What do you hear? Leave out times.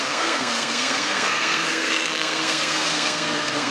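Engines of a pack of Unlimited Banger stock cars racing around an oval track, several engine notes overlapping and rising and falling as they rev and pass, with tyre noise underneath.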